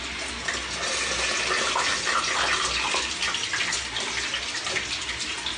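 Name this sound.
frying oil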